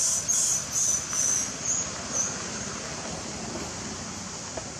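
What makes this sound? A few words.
animal squeaks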